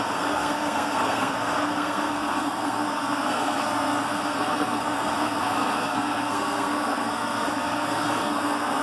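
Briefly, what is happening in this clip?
Heavy crawler drill rig's machinery running steadily: a continuous loud mechanical drone with a steady hum tone that holds unchanged throughout.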